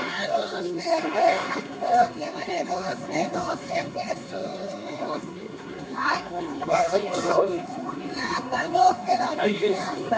Metro Miguel Ángel de Quevedo, Coyoacán, Ciudad de México, D.F., México - Salida del Metro Miguel Ángel de Quevedo
Vendedora a la salida del Metro Miguel Ángel de Quevedo.
Ciudad de México, Distrito Federal, México, 3 June 2013